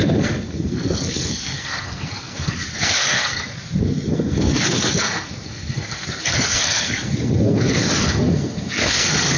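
Wind buffeting the microphone during a fast downhill run on snow, with a scraping hiss of edges on packed snow that comes again with each turn, about every second and a half.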